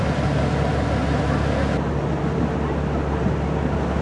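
Small passenger ferry under way: its engine running with a steady low hum under a constant rush of wash and wind across the open deck. The hiss thins a little about halfway through.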